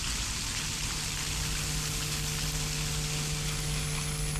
the fountains at local cultural center. the recording has three parts. 1. accoustic, 2. accoustic + electromagnetic field, 3. electromagnetic field (the work of pump motors)